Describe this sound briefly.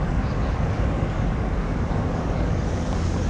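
Wind buffeting the microphone outdoors, a steady low noise.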